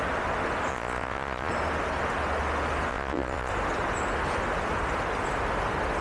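Steady rushing of flowing water, with one soft knock about halfway through.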